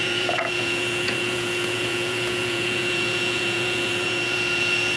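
Steady electrical hum of shop equipment, with a short wooden knock about half a second in and a faint click a moment later as a board is handled at the table saw.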